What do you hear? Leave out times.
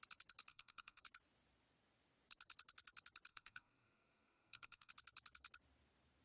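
Male Loxoblemmus doenitzi (모대가리귀뚜라미) cricket singing at 29 °C.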